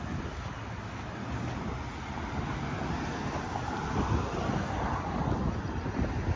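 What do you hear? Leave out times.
Street ambience.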